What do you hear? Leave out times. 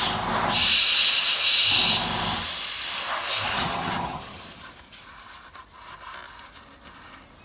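Airbrush spraying paint: a steady hiss of air.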